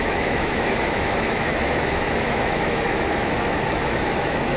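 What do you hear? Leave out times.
Loud, steady din of tea-processing machinery running (conveyors and leaf-rolling machines).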